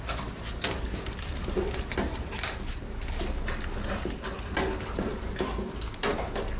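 Metal wire dog cages being handled: scattered clinks, knocks and rattles of the wire frames and doors, a handful of sharper hits among them.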